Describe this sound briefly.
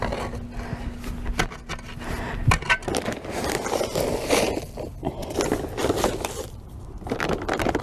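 Shovel blade being driven and scraped into mulch-covered soil while digging holes.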